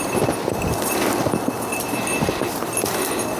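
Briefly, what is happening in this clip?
Footsteps crunching in snow and dry brush, with twigs snapping and scraping in an uneven series of sharp clicks as someone walks through the undergrowth.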